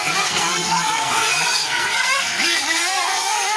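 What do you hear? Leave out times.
Several nitro-powered 1/8-scale RC buggies and truggies racing at once, their small glow-fuel engines whining and revving up and down over one another as they brake and accelerate through the corners.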